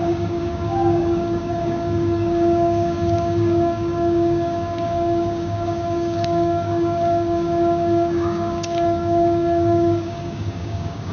Soundscapes > Urban
Splott - Distant Horn - Wilson Street
A distant train horn, recorded from a garden on a Zoom H4N.
fieldrecording, wales